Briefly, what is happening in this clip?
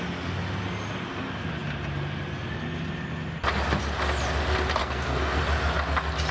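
Heavy diesel engines of a Komatsu PC1250 excavator and a Cat 777F haul truck running steadily, their pitch shifting a little as the machines work.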